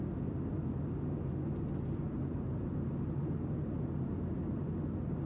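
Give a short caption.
Jet airliner cabin noise in flight: a steady, low-pitched rush of engine and airflow noise that does not change.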